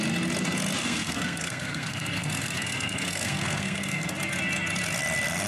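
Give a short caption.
Lifted Chevrolet S-10 mud truck on tractor tires powering through a deep mud pit.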